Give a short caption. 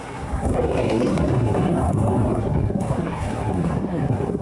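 Wind buffeting the microphone while moving along a paved road, gusting louder and softer.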